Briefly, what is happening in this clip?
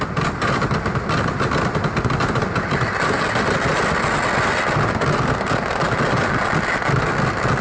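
Kerala vedikettu fireworks going off in a dense, continuous barrage, countless rapid bangs and crackles running together into one loud din.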